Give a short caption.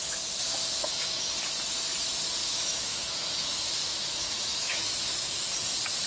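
Steady high-pitched insect chorus with scattered faint clicks and rustles.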